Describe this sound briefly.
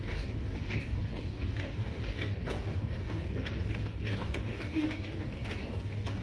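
Freight cars loaded with pulpwood rolling past: a steady rumble of steel wheels on rail, with frequent sharp clacks as the wheels pass over the rails.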